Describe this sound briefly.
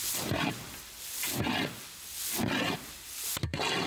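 Large batch of puffed-rice bhel mix being tossed with a long wooden paddle in a big pot.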